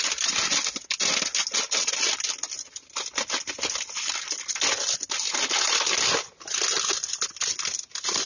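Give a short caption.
Plastic cookie-package wrapper crinkling and tearing as it is opened and a cookie is taken out.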